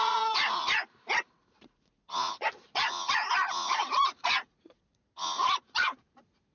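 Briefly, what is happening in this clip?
Small terrier barking and yapping at a toy pig in short, sharp, irregular bursts, with growling between some of them.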